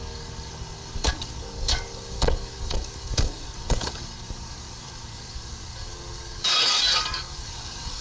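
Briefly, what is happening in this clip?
Metal tool and a cast-iron manhole cover clinking.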